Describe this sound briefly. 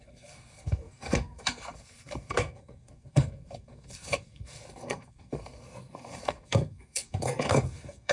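Screwdriver clicking, knocking and scraping against the plastic case and metal parts of a vintage ITT rotary telephone as it is taken apart: irregular sharp clicks with rubbing in between.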